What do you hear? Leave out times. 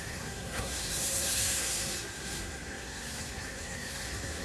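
Steam locomotive hissing steam over a low rumble.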